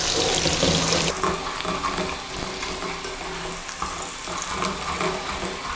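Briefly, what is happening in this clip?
Potato wedges and onions frying in oil in an aluminium pot over a low-to-medium flame: a faint, steady sizzle, with a wooden spoon stirring through them.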